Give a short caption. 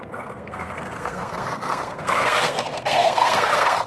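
RC monster truck's motor and drivetrain whining and its tyres scrabbling over loose dirt and gravel, coming in bursts that cut off suddenly as the throttle is let off and picked up again.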